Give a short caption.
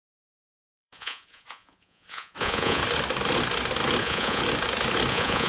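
Hand-cranked commercial cabbage slicer shredding a head of cabbage.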